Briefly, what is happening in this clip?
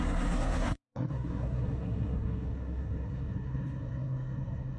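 A semi truck's engine compression brake (jake brake) firing as the truck comes down the road and passes.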